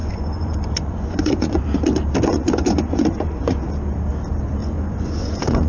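Hard plastic clicks and knocks from gear being handled in a plastic kayak: a quick run of clicks in the middle, then a single louder knock near the end, over a steady low wind rumble.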